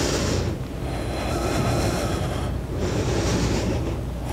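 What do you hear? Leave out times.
A person breathing steadily and faintly through the nose in a slow in-and-out rhythm.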